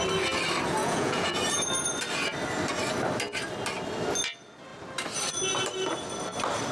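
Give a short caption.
Metal spatula clinking, tapping and scraping on a large flat iron griddle, with sharp ringing clicks over busy street noise.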